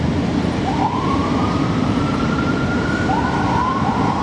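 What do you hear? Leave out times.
Fire truck siren.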